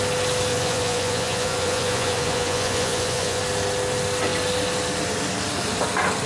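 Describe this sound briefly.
Chicken karaage deep-frying in a wok of very hot oil, a steady sizzle, with scattered clinks and scrapes of a metal spider strainer against the wok. A steady hum runs underneath.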